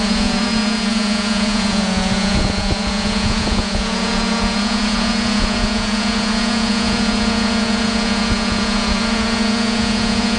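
The electric motors and propellers of a 3DR Iris+ quadcopter drone, heard from its onboard camera, whining steadily in flight with small shifts in pitch.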